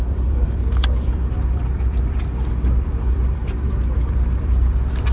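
Charter fishing boat's engine running steadily with a low drone, and a sharp click about a second in.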